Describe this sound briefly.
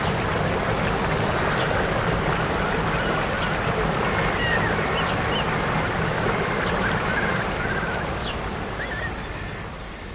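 River ambience.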